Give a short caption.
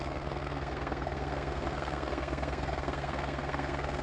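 Single-engine light helicopter descending to land, its main rotor chopping and engine noise steady and loud, growing a little louder as it comes down close.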